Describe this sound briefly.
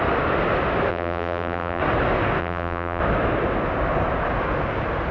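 Twin General Electric F414 turbofan engines of two F/A-18F Super Hornets running up and taking off on afterburner.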